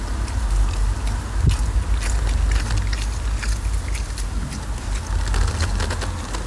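Border Terrier tearing and chewing grass close up: a scatter of small crisp clicks and crunches, with a thump about one and a half seconds in, over a steady low rumble.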